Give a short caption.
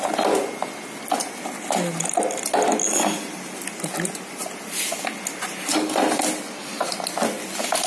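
A 12-volt battery being worked out of the plastic body of a kids' electric ride-on motorbike by hand.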